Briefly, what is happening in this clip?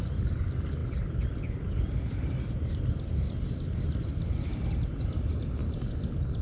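Outdoor ambience: a steady low rumble of wind on the microphone, faint bird chirps, and a thin, steady high-pitched whine.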